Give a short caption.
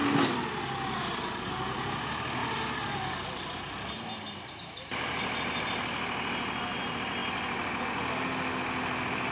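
Eicher 650 tractor's diesel engine running steadily while its hydraulics tip up the loaded trolley.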